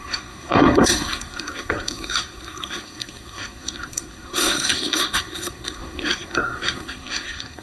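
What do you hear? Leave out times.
A person eating a bowl of pho close to the microphone: chewing and slurping rice noodles and broth in irregular bursts.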